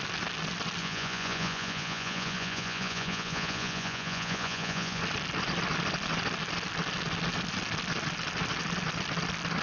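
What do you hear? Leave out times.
Cessna 172N's piston engine and propeller running steadily on final approach, heard through heavy airflow rush on a camera mounted outside under the fuselage.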